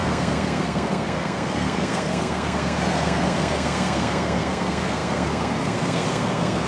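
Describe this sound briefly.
Steady low drone of a large oil/chemical tanker under way, mixed with wind and the wash of sea water. The hum and the noise hold even throughout.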